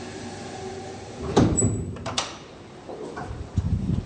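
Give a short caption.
DEVE up-side-down telescopic hydraulic elevator travelling, with a steady hum from the hydraulic drive.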